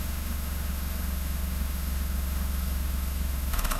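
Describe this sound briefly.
Exhaust of an MH34S Suzuki Wagon R Stingray Turbo's 660 cc three-cylinder turbo engine idling steadily through the stock muffler, with a deep, even exhaust note.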